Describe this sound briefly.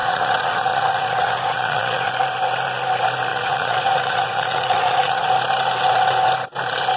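Scroll saw running steadily with a humming tone, its blade cutting a bevelled ring out of a wooden bowl blank.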